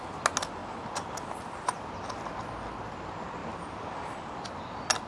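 A few scattered sharp metal clicks and taps as a chainsaw socket wrench is fitted to and turned on the bar-cover nuts, tightening them down once the chain tension is set. A steady background hiss runs underneath.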